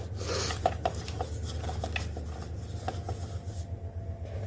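Hands handling and pressing pie-crust dough in a metal mixing bowl: a scatter of light clicks and taps with a brief rustle about half a second in, over a steady low hum.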